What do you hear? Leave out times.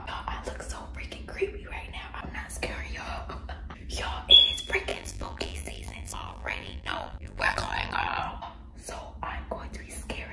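A woman whispering steadily, with short pauses.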